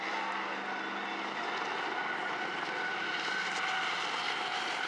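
Engines of several old sedans and a pickup truck running together as they race around a paved oval towing boats, a steady drone.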